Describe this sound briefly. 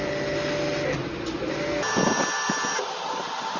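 Steady hum and hiss of machinery with a few even whining tones, typical of a car engine running with its air conditioning on during service.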